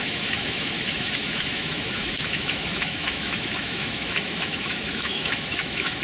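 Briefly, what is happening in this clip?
Red fox cub foraging at ground level, small irregular clicks and crunches as it noses and chews, over a steady hiss.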